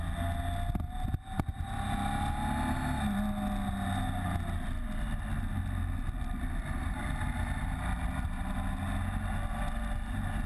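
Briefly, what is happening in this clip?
BMW K75's three-cylinder engine running under way, its revs rising and falling several times through the bends, heard from a camera mounted on the motorcycle's windshield.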